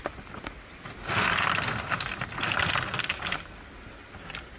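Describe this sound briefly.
Footsteps in sandals climbing a slope of loose stones and grass, with scuffing, rustling and the odd sharp clack of stone.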